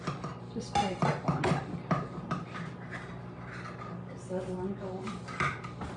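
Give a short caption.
A metal knife scraping and clinking against a metal muffin tin as it is worked around the edges of baked cornbread muffins to loosen them.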